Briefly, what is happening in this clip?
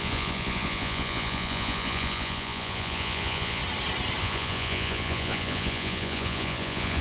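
Steam engine driving a sawmill: steady, fast rhythmic chuffing with steam hiss.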